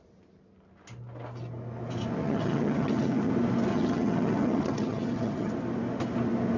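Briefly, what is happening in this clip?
Electric blower on a coal forge running with a steady hum and rush of air.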